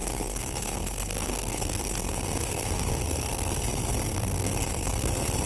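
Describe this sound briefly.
MIG welding arc from a TOPGUN MIG 315VS welder on single-phase power, burning steadily on 30 mm thick steel plate with the torch weaved from side to side.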